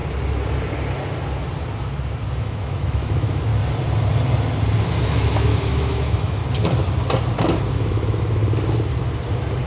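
A steady low rumble like a running motor vehicle, with a few light clicks of small tools and parts being handled about six and a half to seven and a half seconds in.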